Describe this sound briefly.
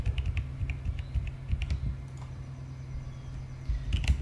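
Typing on a computer keyboard.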